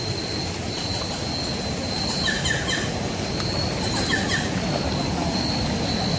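Forest ambience: a steady high insect drone, with a bird giving two short bursts of chirps about two and a half and four seconds in, over a low rushing noise.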